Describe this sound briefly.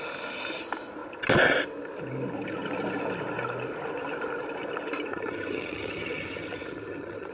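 Underwater sound at a scuba dive: a steady underwater drone.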